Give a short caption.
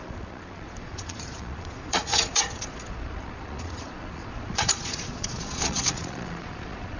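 Utensils clinking and scraping against metal camp cookware, in irregular clusters of sharp clicks.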